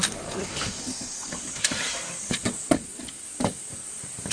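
Scattered light clicks and knocks as hammock-stand parts are handled and fitted together, over quiet outdoor background.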